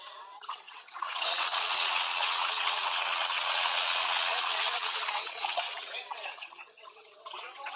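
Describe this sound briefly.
Piranhas thrashing at the surface as they tear at a bull's head held in river water.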